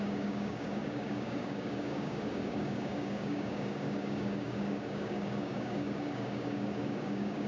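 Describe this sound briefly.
Steak sizzling steadily on a hot grill over a constant low hum.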